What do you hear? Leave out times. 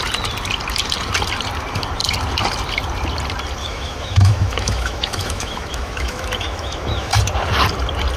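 Water splashing and trickling as pieces of raw fish are washed by hand in water and vinegar.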